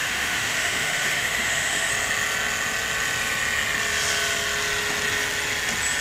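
Radio-controlled model boat's motor running with a steady whine as it cruises; the owner calls it noisy.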